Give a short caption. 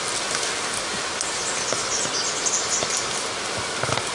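Small birds calling outdoors.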